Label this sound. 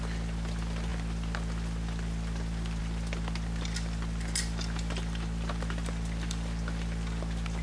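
hum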